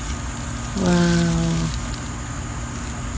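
A single drawn-out spoken "Wow!" about half a second in, over faint steady background noise; no other sound stands out.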